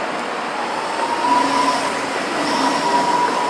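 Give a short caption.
Street traffic: motor scooters and cars passing, a few vehicles swelling up and fading away, over a steady hum of the town.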